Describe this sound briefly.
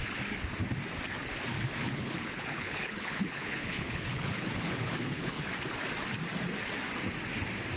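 Sea waves washing against shoreline rocks, with wind buffeting the microphone in a steady low rumble.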